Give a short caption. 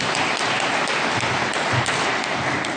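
Audience applauding.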